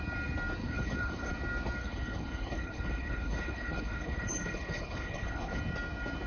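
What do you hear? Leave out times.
A freight train's cars rolling past, with a steady low rumble from the wheels on the rails. A steady high ringing tone sounds over it.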